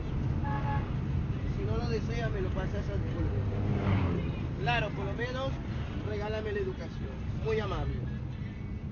Guayaquil, Équateur - in the bus
Guayaquil, Ecuador, 17 December 2014